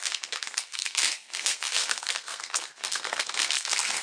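Holographic foil packaging pouch crinkling loudly as it is handled and pulled open, a dense run of crackles.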